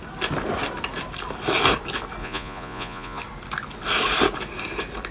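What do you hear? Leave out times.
Close-up eating sounds of spicy kimchi fire-chicken instant noodles.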